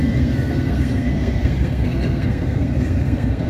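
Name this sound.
freight train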